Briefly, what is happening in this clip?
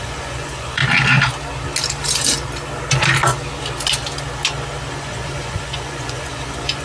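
Diecast metal toy cars clinking and rattling against one another as one is set down and another picked up.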